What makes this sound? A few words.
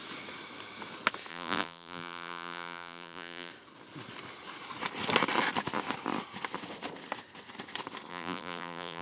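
plastic bags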